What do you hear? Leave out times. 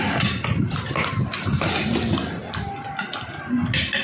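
Spoon and fork clinking and scraping on a ceramic dinner plate during a meal.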